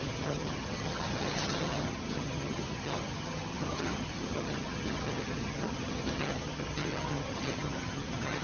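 Steady loud mechanical rumble of airport apron machinery with a faint steady hum, and irregular clanks of footsteps and a wheeled suitcase bumping down metal airstairs.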